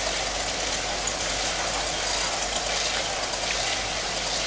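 Steady outdoor hiss of light wind around a small spinning wind turbine, with no distinct knocks or events.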